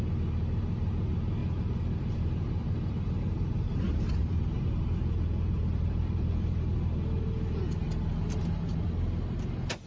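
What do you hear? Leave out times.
Box truck being driven, heard from inside the cab: a steady low drone of engine and road noise.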